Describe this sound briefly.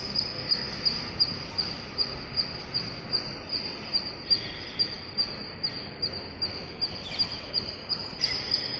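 Insects trilling steadily at a high pitch without a break, with a few short bird chirps here and there.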